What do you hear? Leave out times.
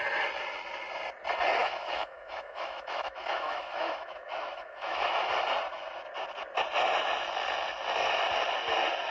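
A weather alert radio's speaker plays the WXK22 NOAA Weather Radio broadcast of a severe thunderstorm warning, heard as heavy, fluctuating static.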